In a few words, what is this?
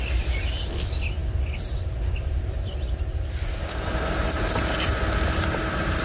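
bird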